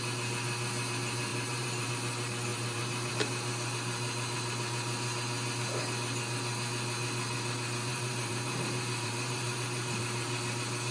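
A steady, even hum and hiss, with one sharp click about three seconds in.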